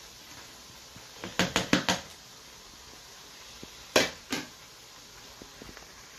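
A spoon and a plastic bowl knocking against a stainless-steel cooking pot as sliced meat is scraped in: a quick run of four or five sharp clatters about one and a half seconds in, then two more knocks a couple of seconds later.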